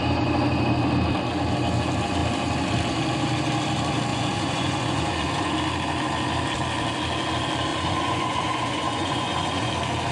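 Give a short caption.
Metal-cutting band saw running steadily, its blade cutting through a square steel tube clamped in the vise: a steady hum with held whining tones above it.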